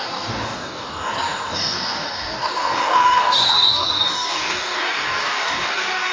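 Basketball game play on a wooden court in a sports hall: the ball bouncing and short high squeaks, loudest about three and a half seconds in as players crowd under the basket.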